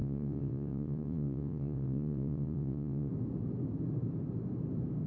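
Steady airliner cabin noise in flight: the even low rush of the jet engines and airflow heard from a window seat over the wing.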